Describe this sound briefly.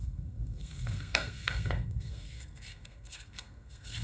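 A sheet of printer paper being folded in half and creased by hand: faint rustles and scrapes.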